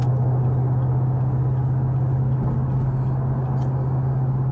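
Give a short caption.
A car engine droning steadily at cruising speed, with road noise, heard from inside the cabin.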